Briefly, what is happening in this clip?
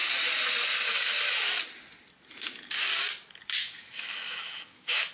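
Makita DDF485 cordless drill spinning to twist a pair of wires together.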